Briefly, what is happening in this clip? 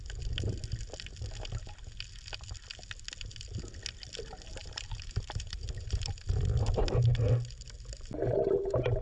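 Muffled underwater water noise picked up through a camera's waterproof housing as a spearfisher swims over a shallow reef.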